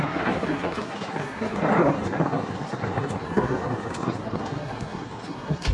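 A clap of thunder rumbles and slowly dies away over steady rain, with a short low thump near the end.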